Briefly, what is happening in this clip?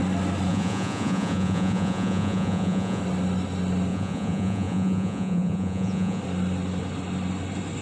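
Kubota DC-70 rice combine harvester's diesel engine running steadily under load as the machine cuts and drives through deep mud, a continuous drone with slight wavering.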